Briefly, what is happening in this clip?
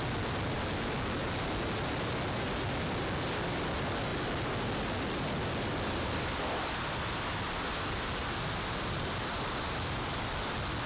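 RC model turbine jet in high-speed flight, heard from on board: a loud, steady rush of wind over the airframe mixed with the turbine's high whine.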